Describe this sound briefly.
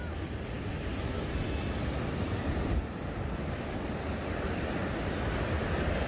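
Ocean surf washing in on a sandy beach, a steady rushing wash, with wind buffeting the microphone as a low rumble.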